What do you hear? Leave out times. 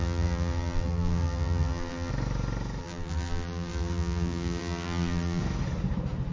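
Small four-wheeler (ATV) engine running at low revs, rising and easing off as it pushes a race car along.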